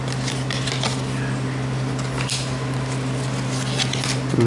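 Cardboard trading cards being slid and flicked through in the hands: scattered soft clicks and slides, with one sharper snap about two and a half seconds in, over a steady low hum.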